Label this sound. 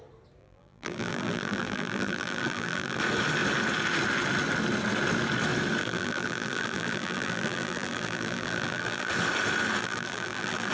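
blender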